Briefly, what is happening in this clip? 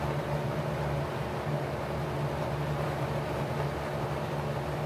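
Packard 99319 single-speed 1/5 hp electric motor running at about 1050 rpm, spinning a 20-inch four-blade LAU propeller of 27° pitch. It makes a steady hum over the rush of moving air.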